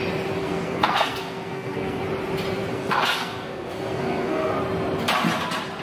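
Heavy plate-loaded barbell bench press under a steady hum, with short noisy bursts about two seconds apart, one with each rep.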